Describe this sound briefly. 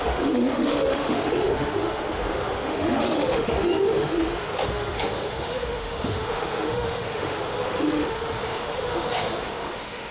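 A rotating stainless-steel seasoning drum tumbling roasted corn puffs while they are coated with masala.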